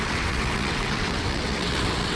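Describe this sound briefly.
Waves breaking at the shore and wind buffeting the microphone.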